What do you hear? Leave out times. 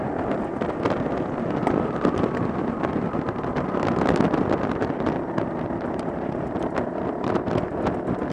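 Go-kart engine running hard at close range from on board, its pitch climbing and dropping as the throttle is worked through the corners, with other karts running close ahead.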